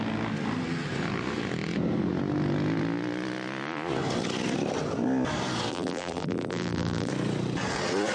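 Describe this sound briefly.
Several off-road motorcycle engines running hard, their pitch repeatedly climbing and dropping as the riders accelerate and shift through the track.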